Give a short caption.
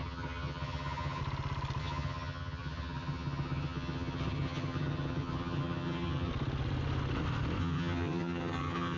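Dirt bike engine running steadily at low speed.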